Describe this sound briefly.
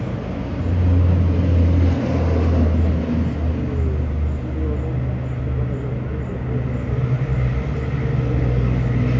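A motor vehicle engine running steadily.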